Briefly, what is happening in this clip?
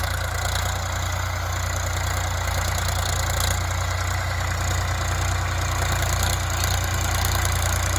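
VST Shakti Viraaj XT 9045 DI tractor's 45 hp diesel engine running steadily under load as it pulls a tine cultivator through the soil.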